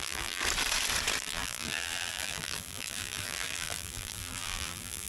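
Crinkling of a plastic spice packet being handled: a dense run of crackly clicks for about two seconds, then softer rustling that thins out and fades toward the end.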